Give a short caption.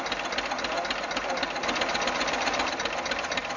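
Old Hanomag tractor's diesel engine idling steadily with a fast, even beat.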